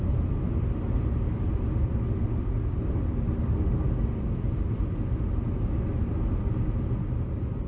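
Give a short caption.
A car running at highway speed, heard from inside the cabin: steady tyre and road noise with a low rumble.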